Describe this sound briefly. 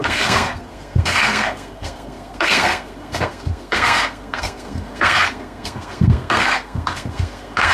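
A hand working sourdough bun dough in a bamboo bowl, kneading it and scraping it around the bowl.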